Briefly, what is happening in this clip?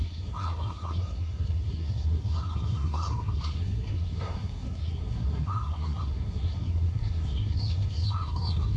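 Zebra doves cooing.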